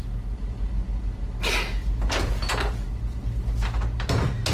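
A bathroom door opened and pulled shut: soft rustling movement, then two sharp thuds in quick succession near the end as it closes.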